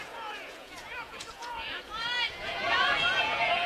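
Several distant voices shouting and calling out at once across an open field: lacrosse players and onlookers during play.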